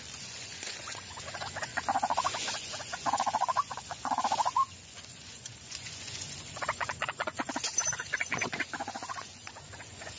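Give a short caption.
White-breasted waterhen calling.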